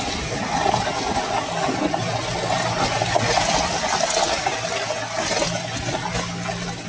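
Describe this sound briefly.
A vehicle driving through shallow muddy water on a waterlogged road: water swishes and churns under the wheels over a steady engine hum.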